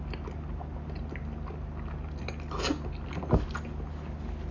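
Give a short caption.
Close-miked chewing and biting of soft, fatty braised pork: wet mouth smacks and short clicks that come and go unevenly.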